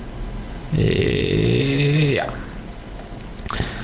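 A man's drawn-out hesitation sound, a long 'uhh', starting about a second in and dropping in pitch at its end, followed near the end by a couple of sharp clicks, from the computer mouse.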